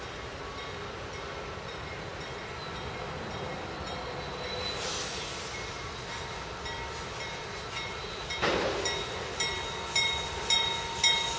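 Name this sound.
freight train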